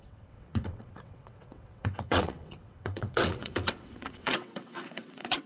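Old wooden doorstop being pried off a garage door frame with a hammer claw and a nail puller: irregular knocks, scrapes and metal clinks as the wood and nails are worked loose.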